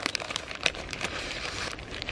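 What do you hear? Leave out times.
Plastic instant-noodle packet crinkling and rustling in the hands as the dried ramen block is worked out of the bag, a dense run of irregular crackles.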